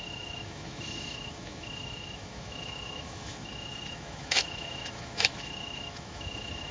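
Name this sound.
cricket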